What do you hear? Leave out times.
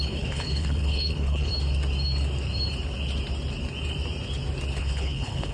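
Night-time insect chorus: a steady high cricket trill.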